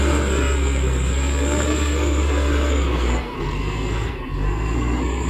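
Hydraulic crawler excavator's diesel engine running loud and steady as the machine works, with a thin high whine above the drone; the sound eases briefly twice in the second half.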